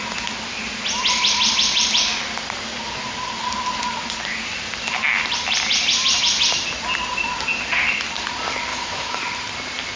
桃米里, Puli Township, Nantou County - bamboo forest
Birds called, bamboo forest
Zoom H2n MS+XY
Puli Township, Nantou County, Taiwan, 6 May 2016